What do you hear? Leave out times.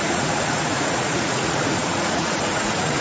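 A stream running steadily, with a thin high whine held throughout.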